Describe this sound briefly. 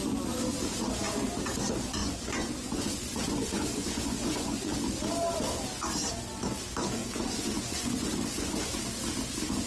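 Noodles with shrimp, onion and egg sizzling in a wok while a metal ladle stirs and scrapes through them, clacking against the wok again and again.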